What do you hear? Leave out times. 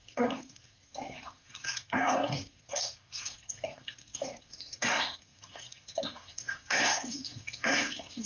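Farfalle pasta and shrimp being stirred and tossed with a spatula in a nonstick frying pan: irregular scrapes and taps of the spatula on the pan, with crackling from the frying food.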